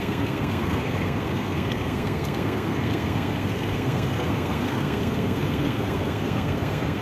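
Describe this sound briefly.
A river in flood, its fast water rushing steadily, with a single brief click late on.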